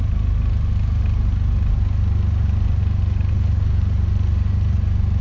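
Engine of a three-wheeled mini-truck motorhome running steadily while driving, heard from inside the cab as an even low drone.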